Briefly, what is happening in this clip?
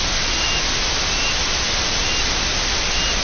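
Steady loud hiss of static from the nest-cam microphone.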